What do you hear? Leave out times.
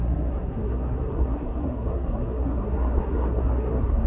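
Wind buffeting the microphone: a loud, uneven low rumble.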